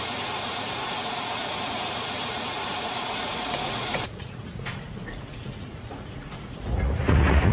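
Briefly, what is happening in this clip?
Thunderstorm: a steady hiss of rain.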